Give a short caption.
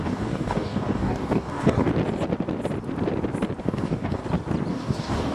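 Wind noise on a handheld camera's microphone, a dense rush of noise outdoors.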